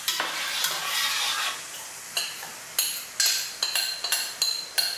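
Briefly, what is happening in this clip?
Spatula stirring and scraping cornstarch and water in a stainless-steel pot.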